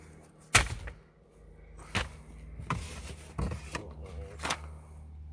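Scattered clicks, knocks and rustles of litter being picked through by hand inside a car: paper slips, plastic bags and small items moved about. The loudest knock comes about half a second in.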